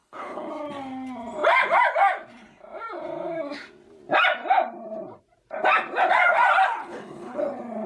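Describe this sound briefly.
Several miniature schnauzers barking in frequent, overlapping bursts with a few short lulls, set off by squirrels in the yard outside.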